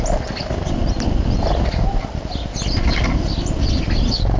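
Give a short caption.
Small birds chirping around a seed feeder: many short, high chirps scattered through, over a steady low background rumble, with a couple of dull thumps.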